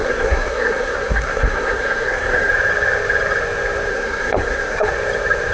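A boat motor heard underwater: a faint, steady whine with a couple of high tones. Two sharp clicks come about four seconds in, half a second apart.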